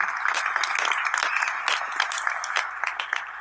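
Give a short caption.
An audience applauding, with a few nearby hands clapping sharply above the general clapping.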